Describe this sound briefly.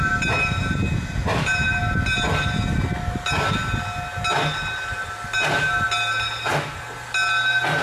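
Two-foot gauge steam locomotive pulling slowly away with a passenger train.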